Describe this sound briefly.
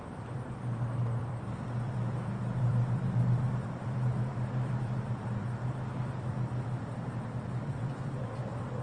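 A steady low hum that dips briefly and comes back, with faint, evenly repeating high chirping of insects and a few light clicks.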